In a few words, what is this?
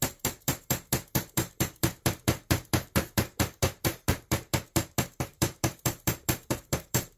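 tapping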